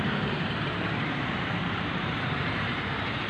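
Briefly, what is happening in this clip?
Steady street traffic from passing motorcycles, a jeepney and cars.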